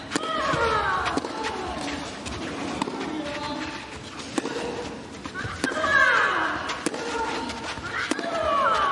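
Professional tennis rally on clay: sharp racket-on-ball strikes with players' loud grunting shrieks on their shots, each call falling in pitch. The loudest shrieks come in the second half.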